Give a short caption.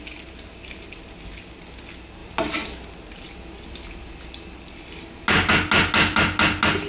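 Wooden spatula stirring pasta in a frying pan: a few soft scrapes.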